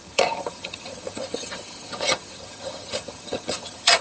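Small metal clicks and taps from the coil spring, pin and toothed wheel of a paraffin heater's wick-adjuster mechanism as the spring's hooked end is worked onto its pin to re-tension it, with two loud sharp clicks close together near the end.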